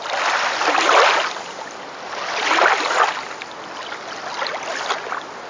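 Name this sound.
water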